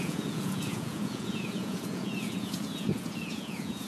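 A small bird calling over and over with short falling chirps, about two a second, over a steady low hum. A brief thump comes about two and a half seconds in.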